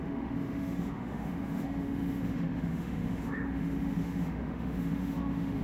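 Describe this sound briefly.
Yueming CMA1309 CO2 laser cutter running: a steady machine hum with a low tone that pulses slowly.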